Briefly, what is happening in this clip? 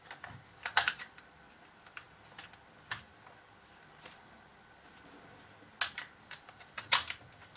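Irregular sharp clicks and light knocks from the metal arm of a Huina 580 model excavator, its small parts and cables being handled and fitted on a workbench.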